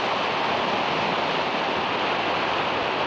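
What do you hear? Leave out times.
Wind rushing over the microphone of a camera on a moving scooter, a loud, steady roar that drowns out the engine.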